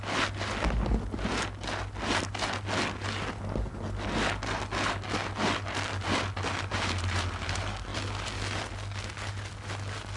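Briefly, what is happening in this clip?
Soapy IKEA mesh loofahs squeezed and kneaded by hand in a tub of suds.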